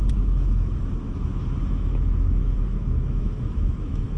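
A low steady rumble, with one sharp click about a third of a second in and a fainter tick about two seconds in.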